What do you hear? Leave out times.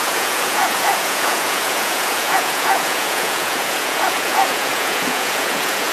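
Steady rush of a stream's flowing water.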